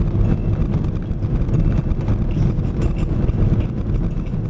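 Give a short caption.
Steady engine and road noise inside a box truck's cab while it drives along.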